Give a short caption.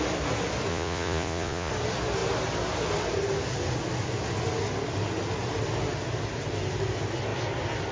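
A pack of dirt-track race cars running at racing speed around the oval, their engines blending into one loud, continuous drone whose pitch wavers up and down as cars go past.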